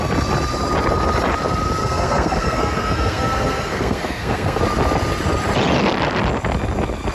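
Wind buffeting the microphone and wheels rolling over asphalt during a ride on an electric skateboard. A faint steady whine runs underneath and stops about five and a half seconds in, where the wind noise briefly grows louder.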